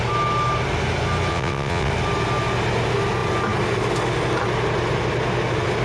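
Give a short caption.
Propane-fuelled forklift running with a steady low engine hum.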